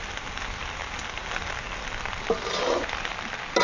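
Pasta sizzling in a large metal wok with a steady hiss while a metal slotted spoon stirs it, with a few light scrapes and one sharp ringing clank of the spoon against the wok near the end.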